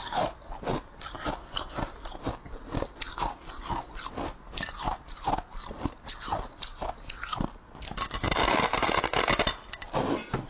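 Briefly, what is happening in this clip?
Close-up biting and chewing of a large block of soft white ice: rapid crisp crunches.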